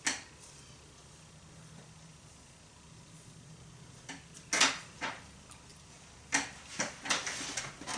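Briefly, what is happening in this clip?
Fingers working through hairspray-stiffened, teased curls: bunches of short rustling and crackling bursts, with a couple of single clicks in the quiet stretch between them.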